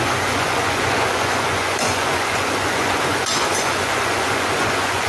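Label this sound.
spatula and wok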